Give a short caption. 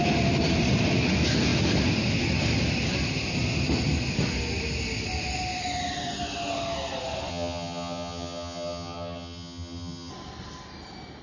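Electric commuter train running along the platform with a heavy wheel-on-rail rumble and a few sharp clacks.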